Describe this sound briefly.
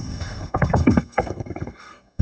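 Typing on a computer keyboard: quick runs of key clicks with short pauses between them, about four runs in all.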